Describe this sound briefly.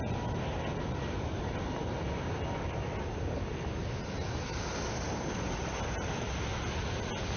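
Steady wind noise on the microphone over the wash of ocean surf breaking on the shore.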